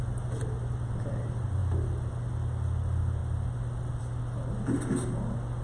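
A steady low hum runs throughout, with a few faint brief sounds about four and a half seconds in.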